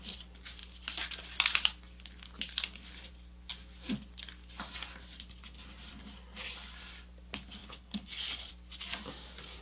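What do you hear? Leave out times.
Square sheet of paper being folded and creased by hand: scattered rustles, crinkles and short scrapes as fingers press and smooth the layers.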